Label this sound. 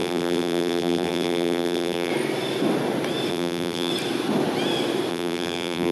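bird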